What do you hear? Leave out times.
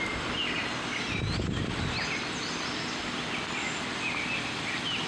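Outdoor ambience of birds chirping here and there over a steady background hiss, with a few low thumps.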